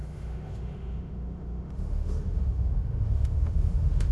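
Low rumble of a car on the road, growing louder about one and a half seconds in, with a few light clicks near the end.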